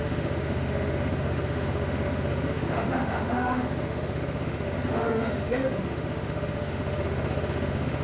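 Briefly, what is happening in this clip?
1969 Honda CT90's small single-cylinder four-stroke engine idling steadily, running cold with the choke off.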